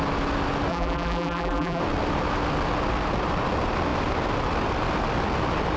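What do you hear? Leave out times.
TVS Apache RR 310's single-cylinder engine running steadily at highway speed, heard under heavy wind rush on the microphone.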